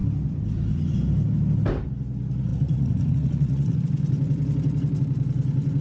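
Nissan Skyline R32's turbocharged straight-six idling steadily with a loud, rapid low pulsing, freshly started after an oil change. A brief knock about one and a half seconds in.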